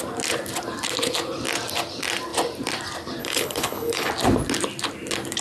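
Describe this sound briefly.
Dry, uncooked basmati rice grains crunched between the teeth: a steady run of sharp little cracks.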